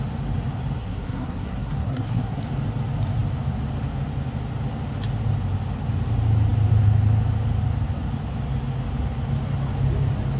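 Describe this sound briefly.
Screwdriver and plastic toy-blender casing being handled as the housing is unscrewed and opened: scattered small clicks and taps.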